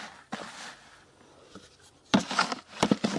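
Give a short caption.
Cattle feed rustling and rattling in a bucket as it is scooped and handled, in two bursts of irregular scraping and clicks.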